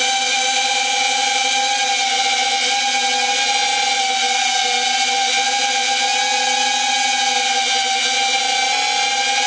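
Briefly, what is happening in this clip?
Hover Passport camera drone's motors and propellers whining at a steady pitch in flight, with a couple of slight wobbles in pitch as it changes speed.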